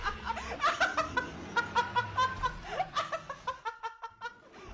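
A woman laughing hard in quick, high-pitched bursts, about five a second, with a brief pause about four seconds in.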